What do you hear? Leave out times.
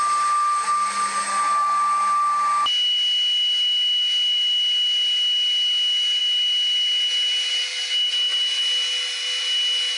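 HV3500 HVLP turbine paint sprayer running, a steady whine over air hiss, spraying Plasti Dip liquid wrap.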